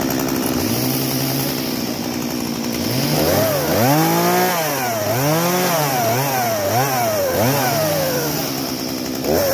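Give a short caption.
Stihl two-stroke chainsaw running held in the air, not cutting.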